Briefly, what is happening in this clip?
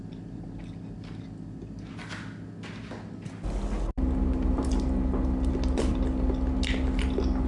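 Fingers pressing and breaking a slice of moist banana loaf: scattered soft crumbly crackles and squishes over a steady low hum.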